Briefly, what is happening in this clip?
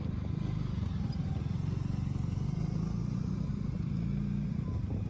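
ATV engine running while riding over a rough, flood-damaged dirt road, with a steady low drone and rattling over the bumps.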